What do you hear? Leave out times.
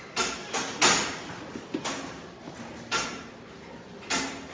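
Metal sow-crate bars rattling and clanking in a series of short, sharp knocks, about eight of them at uneven intervals.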